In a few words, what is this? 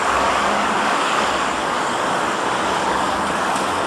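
traffic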